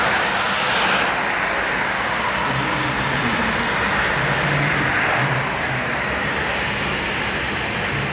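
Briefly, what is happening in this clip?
Road traffic on a multi-lane road: a steady rush of tyres and engines from passing cars.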